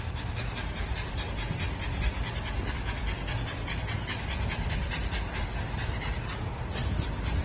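Small dog panting fast and steadily with its mouth open, a sign of being tired and hot from the heat.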